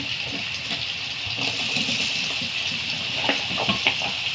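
Potato strips deep-frying in hot oil: a steady sizzle with a few small crackles in the second half.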